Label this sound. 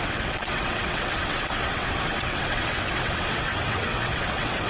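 mouse click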